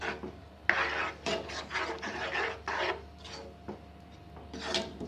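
A white plastic spatula scraping and stirring thick dal against the bottom of a non-stick frying pan: a run of scraping strokes for about two seconds, a short lull, then more strokes near the end.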